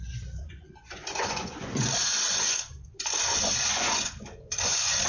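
Manual chain hoist being worked while it holds a truck diesel engine, its chain clattering through in three long spells of a second or so each.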